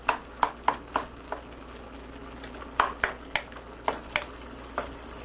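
Wooden spoon stirring and pressing canned tomato into browned ground meat in a metal pot, with a dozen or so sharp, irregular knocks of the spoon against the pan over a steady sizzle. The tomato is being fried briefly on the hot pan bottom to cook off its canned taste.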